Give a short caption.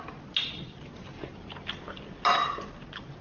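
Someone eating instant noodles with chopsticks: scattered chewing and lip-smacking sounds with light clicks of utensils against a bowl.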